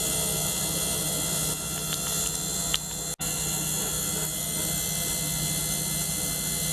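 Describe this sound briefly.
A small ultrasonic cleaner and a small liquid-circulation pump running together: a steady hum with several high steady tones over a hiss.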